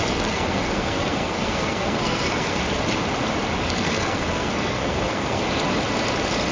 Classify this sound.
Soundscapes > Nature